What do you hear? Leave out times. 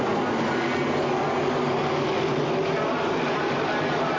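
A field of winged sprint cars racing on a dirt oval, their engines running hard at high revs, the pitch swelling and sagging as the pack goes around the track.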